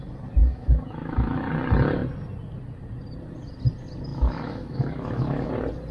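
Wind buffeting the microphone during a cable car ride: irregular low thumps and two longer rushing gusts over a steady hiss.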